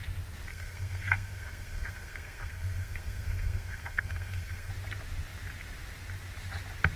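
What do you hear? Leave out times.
Outdoor ambience by the sea.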